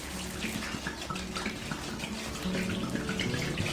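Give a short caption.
Brine water gurgling and splashing inside a large plastic brining bag holding a whole turkey, as the bag is filled and handled.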